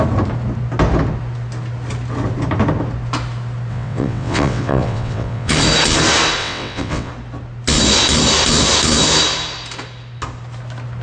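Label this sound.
rivet gun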